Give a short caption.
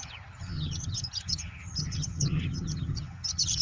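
A feeding flock of horned larks and Lapland longspurs giving many short, high calls in quick succession.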